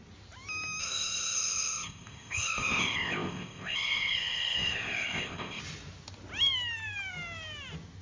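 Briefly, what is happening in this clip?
Young kitten meowing: four long, high-pitched calls.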